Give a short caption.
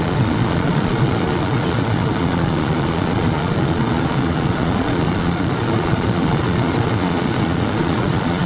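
Steady cabin noise of a Boeing 757-200 on final approach, heard from a window seat over the wing: a constant rush of jet engines and airflow with a few steady hums running through it.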